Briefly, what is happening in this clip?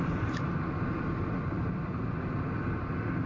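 Steady road and engine noise heard from inside a car cruising at highway speed.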